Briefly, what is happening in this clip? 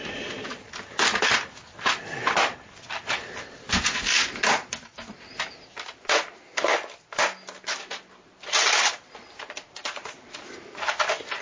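Irregular sharp plastic clicks and knocks of a Compaq computer keyboard's casing and keys being handled and fitted back together.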